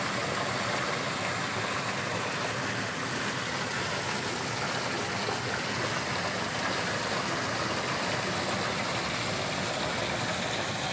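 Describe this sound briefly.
Water pouring steadily from a curved metal spout water feature into a swimming pool, an even, unbroken splashing.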